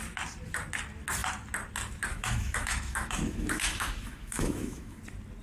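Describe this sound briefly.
Table tennis ball clicking back and forth off the bats and the table during a rally.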